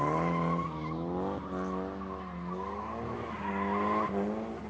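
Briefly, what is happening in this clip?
Nissan S14 drifting.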